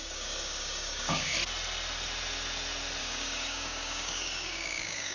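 Parkside wet & dry shop vacuum switched on and running. About one and a half seconds in, an Einhell miter saw starts and makes a test cut through scrap wood. From about four seconds in, the saw motor winds down, its whine falling in pitch.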